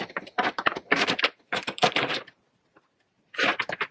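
Lipstick and lip-gloss tubes clicking and clattering as they are set down and pushed together on a wooden tabletop, in quick runs of taps with a pause of about a second before they start again.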